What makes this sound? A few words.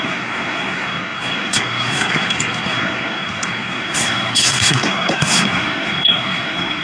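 keyboard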